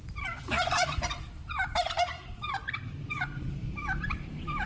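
Domestic turkeys gobbling: two loud rattling gobbles about one and two seconds in, with shorter bird calls between and after them.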